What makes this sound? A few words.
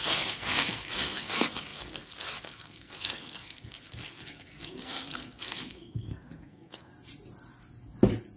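rustling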